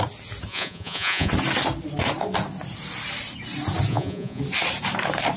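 Paper pages of a textbook being turned by hand: a series of short, crisp rustles and flaps, with a longer sliding swish about three seconds in.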